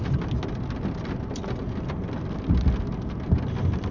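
Steady rain falling on the car, heard from inside the cabin as a constant hiss of fine drop ticks. A few short low thumps stand out, about two and three and a half seconds in.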